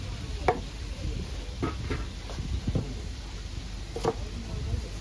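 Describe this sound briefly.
Kitchen knife cutting breaded fried cutlets on a plastic cutting board and plate, with scattered sharp knocks of the blade against the board.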